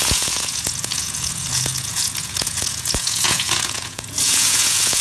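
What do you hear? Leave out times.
Mustard seeds crackling and popping in hot oil in a cast-iron skillet, building into a loud, steady sizzle as shallots, green chillies and turmeric go into the oil and are stirred. Later grated beetroot sizzles as it is stir-fried.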